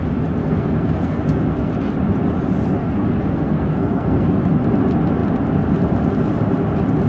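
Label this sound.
car interior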